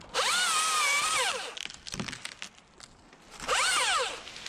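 Husqvarna T540i XP battery-powered top-handle chainsaw cutting wood. Its electric motor whines up, holds for about a second and winds down, then gives a second, shorter burst near the end. A few sharp cracks come between the two bursts.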